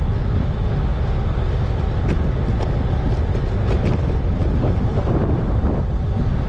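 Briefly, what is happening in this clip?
Steady wind rumble on the microphone of a camera carried along on a moving road bicycle at speed.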